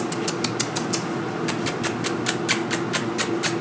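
A quick run of sharp, dry clicks made by a person, about five a second with a short pause a little past a second in, the kind of clicking used to draw young puppies' attention. A faint steady hum lies underneath.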